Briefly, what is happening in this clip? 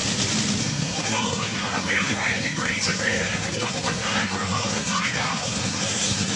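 A top fuel dragster's supercharged nitromethane V8 runs with a steady, loud rumble at the starting line, tyre smoke still hanging from the burnout.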